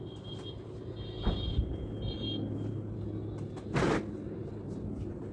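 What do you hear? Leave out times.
Laundry being handled by hand.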